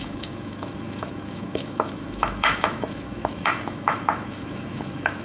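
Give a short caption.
Wooden spoon scraping Nutella out of a small ceramic bowl into a bowl of flour, with about a dozen irregular light taps and clicks of spoon against bowl.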